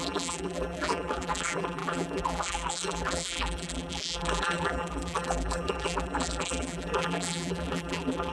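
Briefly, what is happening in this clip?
Close-miked eating of ayam geprek, smashed fried chicken in chilli sambal, with rice: wet chewing and lip-smacking with a steady scatter of irregular clicks and snaps as the chicken is bitten and chewed.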